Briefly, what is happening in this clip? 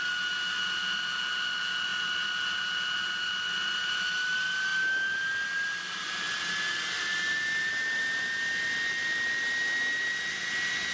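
de Havilland Venom's Ghost turbojet running on the ground, a loud jet roar with a steady high whine.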